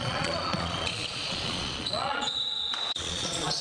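A basketball being dribbled on a hardwood gym floor, with voices calling out on the court and the echo of a large hall.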